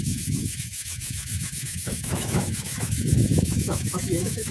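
Sandpaper being rubbed by hand over body filler on a VW Kombi's steel body panel, a steady run of quick back-and-forth scratching strokes.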